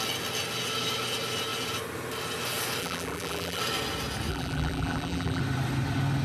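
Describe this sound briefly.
A hand file rasping and rubbing over metal in uneven strokes.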